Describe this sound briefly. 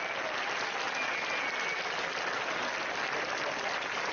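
Audience applauding steadily, with a few voices calling out over it.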